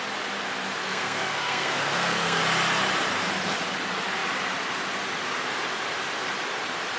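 A motor vehicle passing on the street, its engine hum swelling to the loudest point about two to three seconds in and then fading, over a steady hiss of traffic noise.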